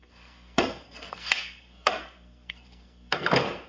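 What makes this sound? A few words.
jigsaw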